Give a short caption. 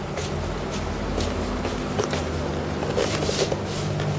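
Handling noise from a handheld camera: a few light clicks and rustles.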